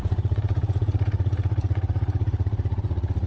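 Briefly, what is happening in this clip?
Honda Foreman 400 quad bike's single-cylinder 400 cc four-stroke engine running as the quad is ridden across grass, its note shifting a couple of times.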